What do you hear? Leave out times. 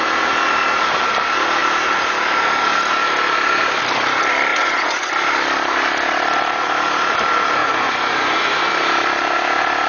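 Honda 250cc motorcycle engine running at a steady riding speed along a bumpy dirt track, heard from the handlebars, its pitch wavering slightly over a steady whine.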